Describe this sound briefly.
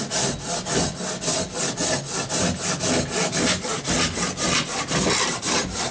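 Hand pruning saw cutting through a block of semi-dry apple wood in quick, even back-and-forth strokes.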